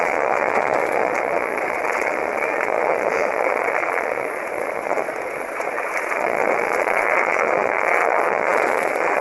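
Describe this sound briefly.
Mountain bike rolling down a rough, rutted dirt trail: a steady rumble of tyres on loose dirt and stones with the bike rattling, and a few sharp knocks over bumps.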